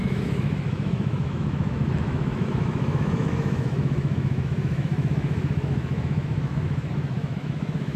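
Engine of a moving road vehicle running steadily, with wind and road noise.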